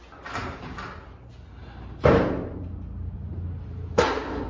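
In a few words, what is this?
power tool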